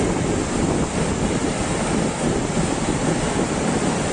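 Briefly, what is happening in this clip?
Freight train of double-deck car-carrier wagons rolling past on a viaduct, a steady noisy rumble mixed with wind on the microphone.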